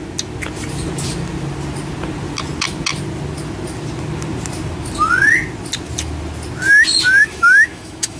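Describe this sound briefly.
Rose-ringed parakeets calling.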